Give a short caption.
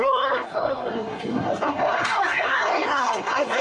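Many voices overlapping at once, calling and chattering: young footballers and onlookers during play at a youth football match.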